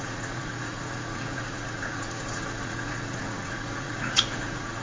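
Steady hiss with a constant low hum, and a single short click a little past halfway.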